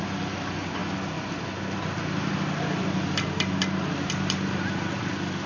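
Kubota DC-70 Plus combine harvester's diesel engine running steadily under load as it harvests rice, with a few short sharp clicks over the hum.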